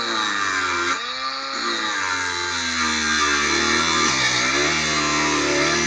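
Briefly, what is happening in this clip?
Parkside cordless angle grinder cutting through a steel barbecue leg: a high motor whine over a harsh grinding hiss, its pitch sagging as the disc bites under load.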